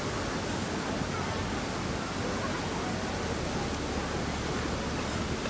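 Waterfall's steady rush of falling water, an even, unbroken noise.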